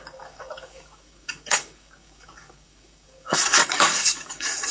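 Cardstock being folded and handled by hand. There is one sharp tap about 1.5 s in, then papery rustling and crinkling from about halfway through, as the card is bent round along its score line.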